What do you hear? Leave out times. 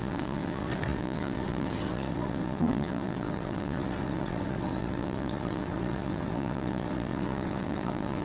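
Steady low machine hum made of several fixed tones.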